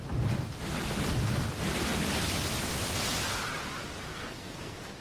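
A wave breaking over the bow of a sailing catamaran: a rush of water and spray washes across the deck, builds from about half a second in, hits hardest with a low thud about one and a half seconds in, and fades away over the next few seconds.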